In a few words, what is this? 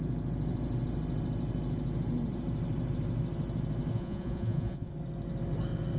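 van engine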